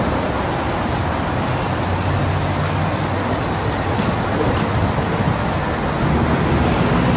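Steady outdoor noise of wind on the microphone, with a low rumble of traffic beneath it.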